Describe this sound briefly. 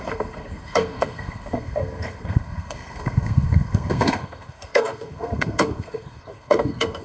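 Irregular sharp clicks and knocks of a plastic fuel pump and fuel-level sender assembly being fitted back together by hand, its parts pressed and snapped into place.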